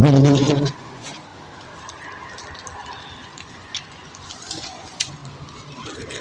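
A man's voice makes a short drawn-out, wordless vocal sound for about a second near the start. After that there is a low outdoor background with a few sharp clicks.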